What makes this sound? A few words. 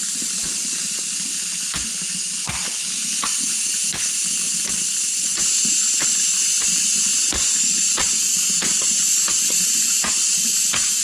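chopping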